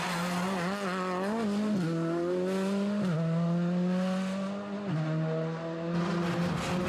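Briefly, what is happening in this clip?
Rally car engine at high revs, accelerating through a tarmac bend. The pitch wavers.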